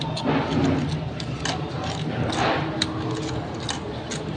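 Scattered light metallic clicks and ticks at irregular spacing: small metal engine parts and hand tools being handled while the engine is stripped down.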